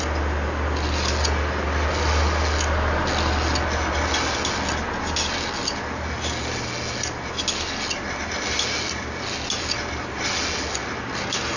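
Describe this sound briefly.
Super 8 film being wound through a film viewer.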